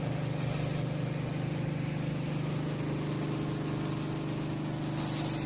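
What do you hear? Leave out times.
Machinery of a twin-screw extruder line for fortified rice kernels running with a loud, steady, pitched hum.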